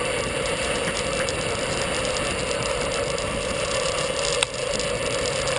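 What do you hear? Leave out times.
Steady wind and road noise on a bicycle-mounted camera as the bike rolls along.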